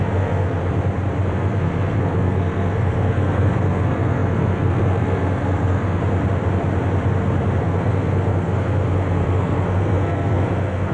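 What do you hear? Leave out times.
Tugboat's Nohab Polar diesel engine running steadily under way, a constant low drone.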